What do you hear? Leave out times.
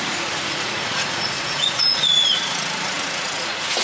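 Stir-frying in a wok over a high-flame gas burner: a steady hiss of burner and sizzling food.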